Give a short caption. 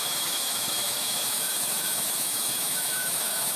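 Large vertical band saw running steadily while ripping an old reclaimed wooden beam lengthwise, a constant whining hiss with no let-up.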